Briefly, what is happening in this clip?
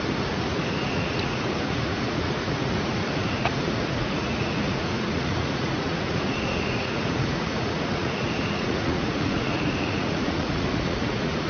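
A river flowing over rocks gives a steady rush of water.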